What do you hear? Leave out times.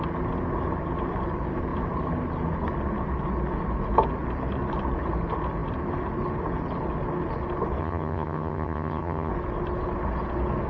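Steady engine and road noise of a moving vehicle: a low drone with a faint constant hum.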